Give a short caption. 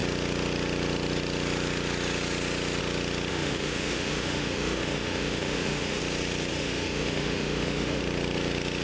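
A pressure washer's engine running steadily at full throttle, under the continuous hiss of a four-jet water broom spraying the concrete.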